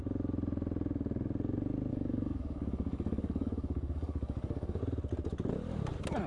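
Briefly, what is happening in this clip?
Dual-sport motorcycle engine running under way, heard from on the bike, its steady note dropping and picking back up several times as the throttle changes.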